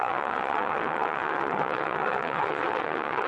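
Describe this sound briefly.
Eurofighter Typhoon's twin EJ200 turbofans heard from the ground as the jet turns through its display: a loud, steady jet noise with no break.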